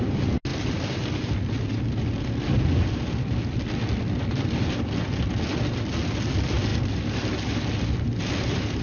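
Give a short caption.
Heavy rain pelting a car's roof and windshield, heard from inside the car, over the low rumble of engine and tyres on the wet road.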